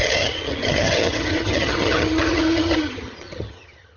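AEG electric hand mixer running its twin beaters through butter and sugar in a mixing bowl, creaming them together. The motor whirs steadily, then winds down and dies away over the last second.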